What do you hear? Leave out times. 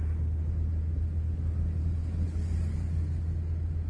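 Steady low road and engine rumble heard from inside the cabin of a moving vehicle as it drives along.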